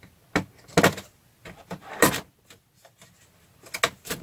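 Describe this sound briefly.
Cardboard advent calendar door being picked and pried open by fingernails.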